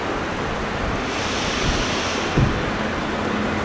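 ÖBB Railjet train at the platform: a steady rumble and rush of noise over a low hum. A brief hiss comes about a second in, and a single thump about two seconds in.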